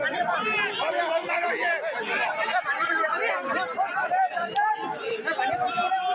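Spectators' voices: several people chattering and calling out at once, overlapping without a break.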